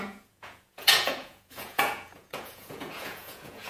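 A plastic drone controller being lifted out of its cardboard box: a few scrapes and knocks of packaging, the sharpest about one and two seconds in, then a softer rustle.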